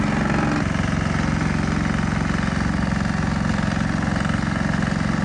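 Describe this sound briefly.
Grillo G110 walk-behind tractor's small engine running steadily while its rotary tiller churns through soil.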